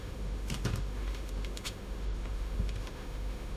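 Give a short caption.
Scattered clicks and taps of a Pro'sKit battery-operated soldering iron's plastic housing and its small screws as it is unscrewed and taken apart with a small screwdriver, over a steady low hum.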